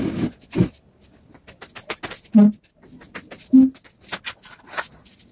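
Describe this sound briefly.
Scattered knocks, bumps and footsteps as furniture and household items are moved around a small room.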